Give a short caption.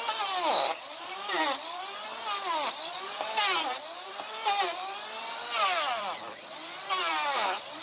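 Electric hand planer trimming an overgrown draft horse hoof wall.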